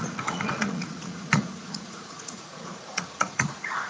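Typing on a computer keyboard: scattered key clicks with short pauses between them, one louder click about one and a half seconds in and a few quick ones near the end.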